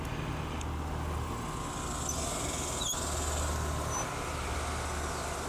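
Water spraying from a hose onto a motorcycle during a rinse, a steady hiss over a low steady hum, with one sharp click about halfway through.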